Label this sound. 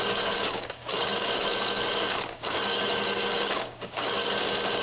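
sewing machine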